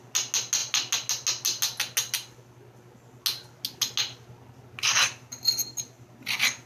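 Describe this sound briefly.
A Georgetown flint biface being worked by hand with a small tool.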